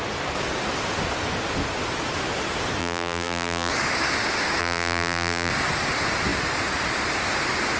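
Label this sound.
river rapids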